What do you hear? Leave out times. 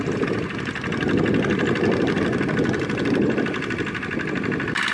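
Kubota ZT155 single-cylinder diesel engines of two-wheel walking tractors running steadily under load as they haul rice through deep mud.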